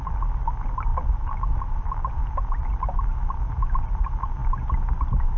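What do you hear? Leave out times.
Underwater sound of a scuba diver's regulator breathing, with bubbling and small clicks.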